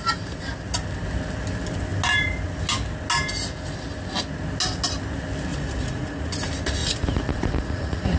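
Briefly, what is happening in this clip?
Metal spatula and utensils clinking and knocking against a stainless steel frying pan while a French toast sandwich is turned. The clinks are short and irregular, some with a brief ring.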